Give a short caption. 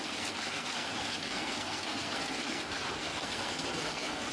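Soft eating sounds: bread being torn apart by hand and chewed, heard as scattered small clicks and crackles over a steady hiss.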